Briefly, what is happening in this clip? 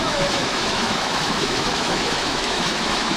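Shallow river water rushing in a small cascade through a narrow gap between boulders, a loud steady noise.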